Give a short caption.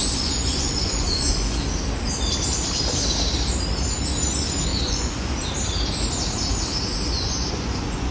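Small birds chirping and twittering outdoors.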